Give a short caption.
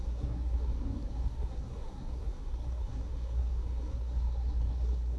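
Steady low rumble of a moving passenger train heard from inside the coach.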